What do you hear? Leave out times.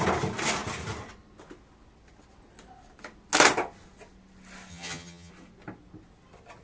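Bag of coconut coir substrate rustling and crackling as it is handled and emptied, in bursts.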